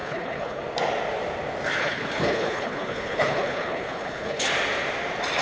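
Ice hockey play in an arena: sharp clacks of sticks on the puck and short bursts of skate blades scraping the ice, over a steady arena hum.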